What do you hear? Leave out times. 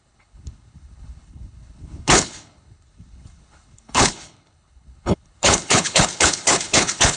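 Yugoslavian M70AB2 underfolder AK-47 in 7.62×39mm firing.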